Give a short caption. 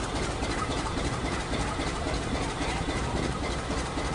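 Electric commuter train approaching slowly along the track.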